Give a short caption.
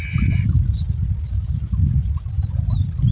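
Small birds chirping over and over.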